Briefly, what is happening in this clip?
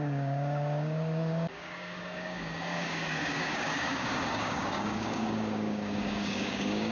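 Volvo rally cars on a gravel stage, one after another: each engine revs up hard and drops back with gear changes, over the hiss of gravel thrown up by the tyres.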